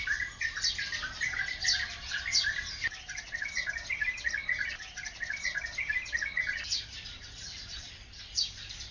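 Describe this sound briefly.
A flock of oriental white-eyes and sparrows calling together: many sharp, high chirps overlapping.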